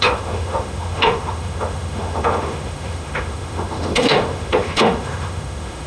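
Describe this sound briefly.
Irregular metallic clicks and clanks of the steel rear jack leg on a Wood-Mizer LT15 sawmill trailer being worked and lowered by hand, with a few louder knocks among them.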